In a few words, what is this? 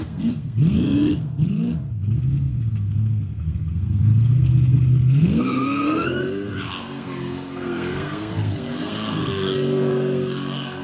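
car engine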